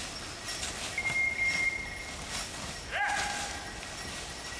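A dog whistle blown to handle a hunting dog. A faint held note comes about a second in, then a louder, lower blast near the middle swoops up quickly and holds its pitch.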